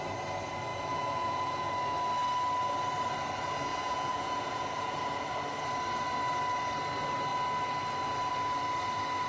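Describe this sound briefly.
Helicopter engine and rotor noise heard from inside the cabin, played back over room speakers: a steady mechanical drone.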